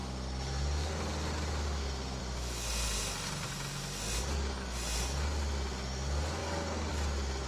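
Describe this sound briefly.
Škoda Fabia RS TDI rally car's turbodiesel engine running, heard from inside the cabin, its revs rising and falling repeatedly.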